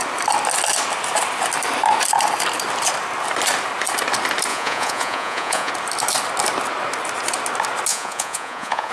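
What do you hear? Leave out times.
Small plastic parts of a Canon Vixia HG20 camcorder's opened LCD panel being handled and worked apart by hand: scattered sharp clicks, taps and light scrapes.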